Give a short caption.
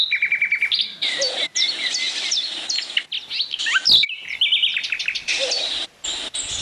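Several songbirds singing and chirping at once: a dense chorus of quick chirps, whistled glides and trills.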